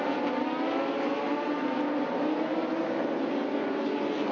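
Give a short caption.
A pack of superbike engines revving hard and accelerating up through the gears, many overlapping pitches rising and dropping at each shift.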